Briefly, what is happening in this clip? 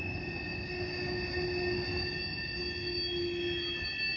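Wheels of an empty covered-hopper grain train squealing as the cars roll through the curve off the main line, over the steady rumble of the passing cars. Several high, drawn-out squeal tones overlap and slowly drift in pitch, which is wheel flanges grinding against the rail on the curve.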